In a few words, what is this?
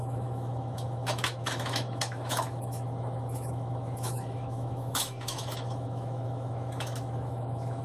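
hum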